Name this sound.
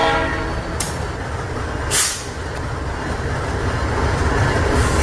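locomotive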